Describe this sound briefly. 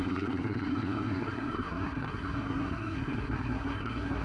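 Royal Enfield Interceptor 650's parallel-twin engine running as the bike rides along, heard from inside the rider's helmet.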